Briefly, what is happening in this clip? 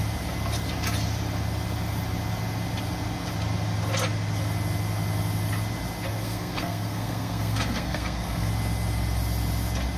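2018 New Holland E30C mini excavator's diesel engine running steadily while its hydraulics work the boom, arm and bucket, the engine note swelling and dipping under the changing load. Occasional sharp metallic clanks come from the working machine.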